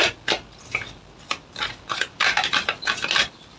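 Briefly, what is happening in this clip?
A tarot deck being shuffled by hand: quick, irregular clicks and rustles of the cards against each other.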